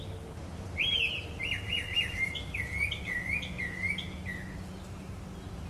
Kendale Lakes, FL, USA - Morining Seranade
Clear bright morning
Residential area
Mockingbirds